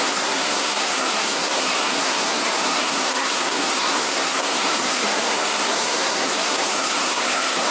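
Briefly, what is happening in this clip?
Heavy rain pouring down in a steady, dense hiss that holds at one level throughout.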